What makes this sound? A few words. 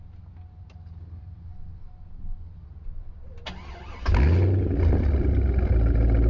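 car engine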